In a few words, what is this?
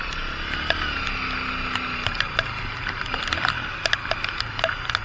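rain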